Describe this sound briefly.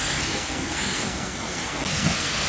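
High-pressure washer lance at a self-service car wash spraying water onto a car's bodywork.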